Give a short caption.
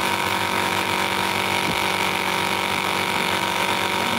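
A steady hum made of several fixed tones that never change, with a few faint, scattered ticks.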